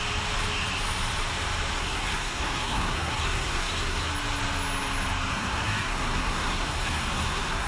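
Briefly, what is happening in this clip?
Heavy wind rushing over the camera microphone at speed, with a Suzuki GSX-R1000's inline-four engine note underneath, rising and falling in pitch several times as the rider rolls on and off the throttle.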